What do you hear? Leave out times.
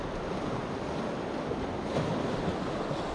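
Sea surf breaking and washing against a rocky shoreline, a steady rushing noise with wind buffeting the microphone.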